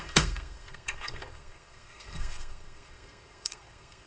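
Handling noise of small metal parts on a tabletop: a sharp knock right at the start, a quick run of light clicks about a second in, a duller thump around the middle, and a single click near the end.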